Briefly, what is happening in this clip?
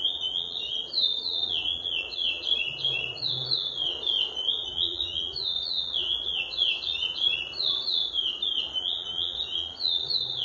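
Chestnut-bellied seed finch (curió) singing: a phrase of quick, descending whistled notes, repeated over and over with hardly a pause.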